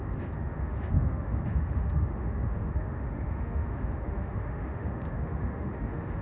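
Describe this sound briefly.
Steady low rumble of outdoor background noise with a few faint clicks.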